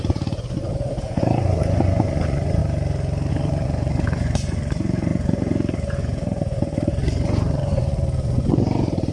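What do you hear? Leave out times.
Dirt bike engine running under load on a rough dirt trail.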